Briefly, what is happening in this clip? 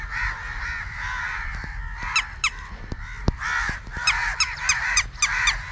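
A dense chorus of birds calling continuously.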